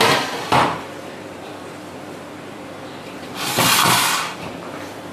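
Two knocks of something being handled, the second about three quarters of a second after the first, then a brief rustling swell that rises and fades near four seconds in.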